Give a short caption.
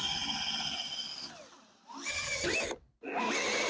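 DeWalt cordless drill driving a hole saw through a golf cart's painted plastic body panel.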